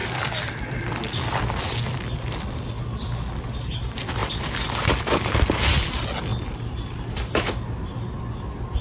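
Crinkling plastic packaging being handled and opened to take out a foam air filter, with several sharper crackles in the middle and a last one about seven and a half seconds in, after which it stops.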